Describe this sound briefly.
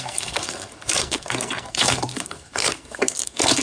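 Hands kneading and squeezing a large mass of soft pale-blue slime mixed with foam beads: wet squelches with dense, irregular crackling clicks as the slime stretches and the beads are pressed.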